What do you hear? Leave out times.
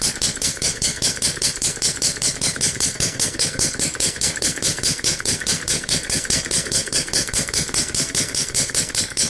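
Philip Duclos 'Odds n Ends' model hit-and-miss engine.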